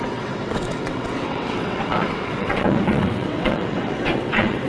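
Metal car parts knocking and clunking as a hydraulic steering rack is test-fitted into the car: a few short knocks about a second apart in the second half, the last the loudest, over steady workshop background noise.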